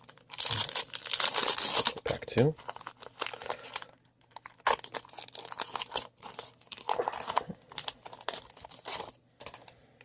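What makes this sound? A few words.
card pack wrapper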